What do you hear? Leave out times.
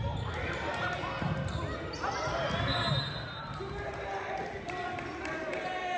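Volleyball play in an echoing gym: the ball thumps on the hardwood floor several times and is struck with sharp smacks.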